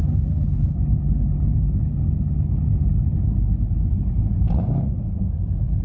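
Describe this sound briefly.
High-performance powerboat engines idling and running at low speed, a deep steady rumble.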